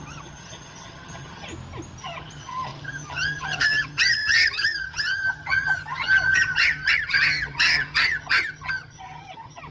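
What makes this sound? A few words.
puppy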